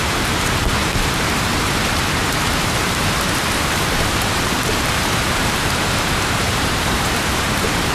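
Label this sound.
thunderstorm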